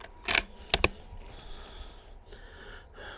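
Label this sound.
rifle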